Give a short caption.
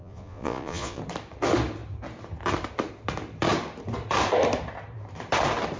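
A large sheet of glossy vinyl wrap film crackling and rustling in a run of irregular bursts as it is held up and shifted against a car door.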